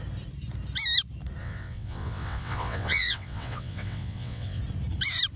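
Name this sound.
bird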